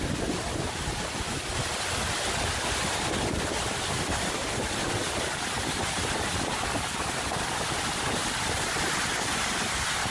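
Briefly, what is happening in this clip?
Seljalandsfoss waterfall.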